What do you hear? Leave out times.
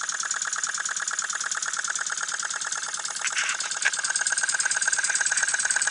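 Small model single-cylinder piston engine with a brass flywheel running on low-pressure gas fed through a hose: a fast, steady clatter of strokes.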